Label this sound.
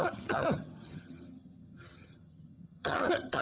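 myna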